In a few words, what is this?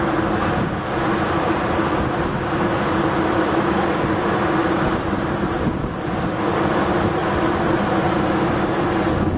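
jet engine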